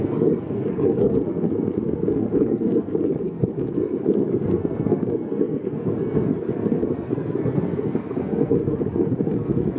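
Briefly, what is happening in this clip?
Wind buffeting the microphone of a camera riding on a moving vehicle: a steady, loud, dull rumble.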